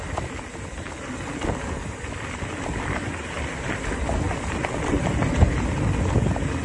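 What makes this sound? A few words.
wind noise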